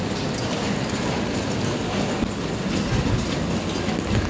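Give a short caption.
Steady rain falling, an even hiss with scattered small ticks of drops.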